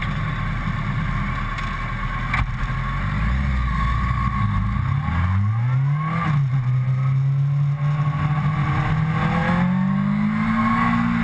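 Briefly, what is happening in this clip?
Suzuki GSX-R sportbike's inline-four engine heard from on board.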